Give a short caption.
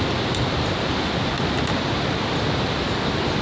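Plastic ramyeon packets and a seasoning sachet crinkling as they are handled, in several short bursts, over a steady hiss.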